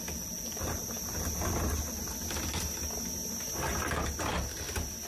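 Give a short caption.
Twin-shaft shredder running with a low drone, its hooked steel cutters cracking and crunching hard blocks of brick-like material, with many irregular sharp cracks and knocks.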